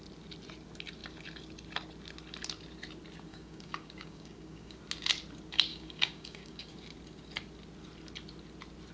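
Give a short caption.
Pembroke Welsh Corgi gnawing a dried Angus beef Achilles tendon chew.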